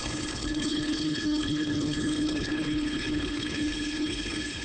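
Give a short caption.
Suction pump drawing old brake fluid out of the master cylinder reservoir through a thin tube, running steadily.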